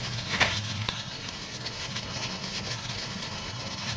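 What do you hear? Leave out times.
Moulding sand sifted through a hand riddle onto a casting pattern in a moulding flask: a steady, dense patter of falling grains, over a low steady hum.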